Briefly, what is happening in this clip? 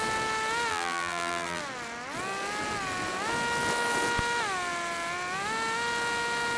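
RC flying wing's motor and propeller whining through the onboard camera, the pitch dipping and rising several times with throttle.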